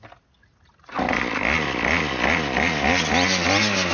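Small gasoline engine of a weed whacker converted into an outboard motor, cutting in about a second in and running loud, its pitch rising and falling over and over as the throttle is worked.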